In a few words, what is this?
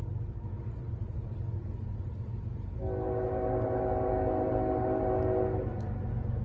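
train horn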